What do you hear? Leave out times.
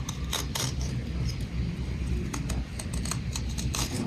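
Serrated knife blade scraping dried white crust off a small piece of cloth.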